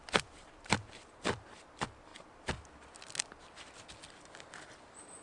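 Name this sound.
hatchet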